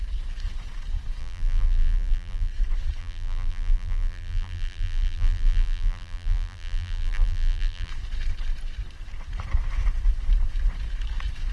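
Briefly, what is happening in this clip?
Wind rumbling on the microphone over a steady hiss.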